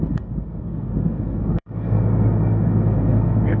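Wind rushing across the microphone with a few sharp clicks. About two seconds in, the sound cuts out abruptly and is replaced by the steady low hum of a logging machine's diesel engine running, heard from beside the machine.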